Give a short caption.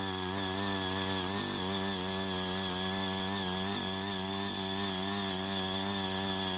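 The 5 hp engine of a CY80 mini rotary tiller runs steadily at working speed while its six rotary tilling blades dig through the soil. The pitch stays even, with only slight wavers as the load changes.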